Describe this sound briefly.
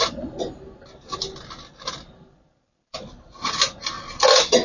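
Metal tongs clicking and scraping against ceramic processor chips in a stainless steel pot: a few scattered light clinks and rubs.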